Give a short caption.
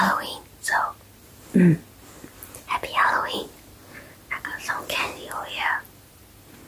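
Close-mic'd whispering.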